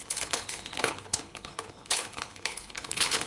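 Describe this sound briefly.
Crinkling and crackling of a thin metallised anti-static bag being handled and opened by hand: a dense, irregular run of sharp little crackles.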